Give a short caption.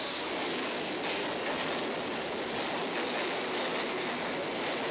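New York City subway D train pulling into an underground station, its cars running past the platform at speed with a loud, steady rush and rattle of wheels on the rails.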